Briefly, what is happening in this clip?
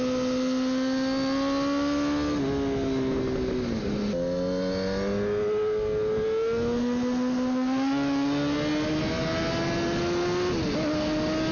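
Kawasaki ZX-10R's inline-four engine pulling at high revs, its pitch climbing and falling with the throttle and dipping sharply at several gear changes.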